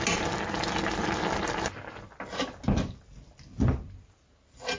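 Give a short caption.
Fish simmering in a vinegar broth in a steel frying pan, a steady bubbling hiss.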